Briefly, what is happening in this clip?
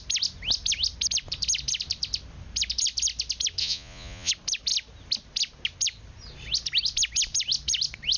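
Bar-winged prinia (ciblek) singing persistently.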